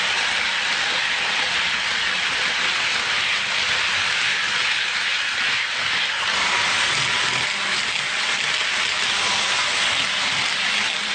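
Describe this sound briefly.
HO-scale model train running on Kato Unitrack laid on a wooden floor.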